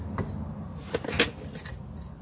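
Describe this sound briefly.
Scattered metallic clinks and knocks from a steel driveshaft half being handled and lifted into place under the car.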